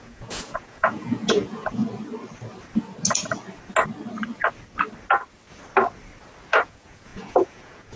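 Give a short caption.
Irregular sharp clicks, about a dozen, scattered unevenly over a faint, quiet background.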